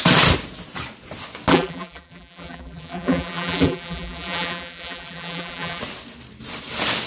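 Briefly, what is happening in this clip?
Cardboard box being opened and unpacked by hand: flaps and packing rustling, with several sharp knocks and thumps.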